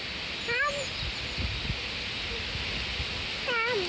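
A toddler's short, high, wavering "beee" call imitating a sheep's bleat, given twice: once about a second in and again near the end.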